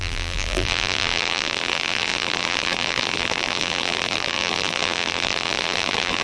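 Steady hiss of heavy rain, coming in about a second in after a faint low hum.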